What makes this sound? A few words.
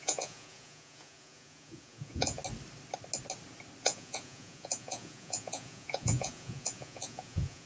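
computer clicks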